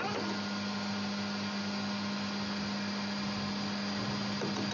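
Metal lathe running with a steady hum as its cutting tool machines the weld-built-up end of a shaft, with a couple of brief sharp clicks.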